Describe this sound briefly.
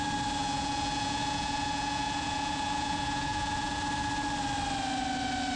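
GEPRC Mark 5 FPV quadcopter's brushless motors and propellers whining at a steady pitch over a rushing hiss.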